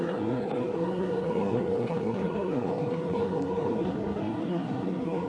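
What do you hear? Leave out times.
Cabin noise of an Airbus A320 descending on approach with flaps extended.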